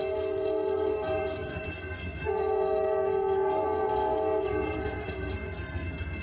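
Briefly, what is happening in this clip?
Amtrak P42DC diesel locomotive sounding its multi-note air horn in a series of separate blasts as it approaches.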